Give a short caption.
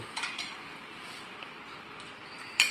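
Metal spoons clinking and scraping against plates and bowls during a meal.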